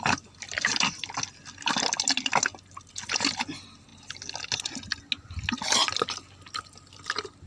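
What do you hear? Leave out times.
Wet mud squelching and sucking as it is dug through by hand and trodden underfoot to get at a swamp eel's burrow, in irregular clusters of short wet clicks.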